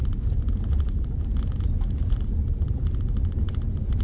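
A car driving slowly, heard from inside the cabin: a steady low rumble of engine and tyres on the road, with faint light clicks.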